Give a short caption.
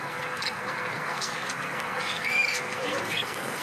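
A flock of budgerigars chirping and chattering.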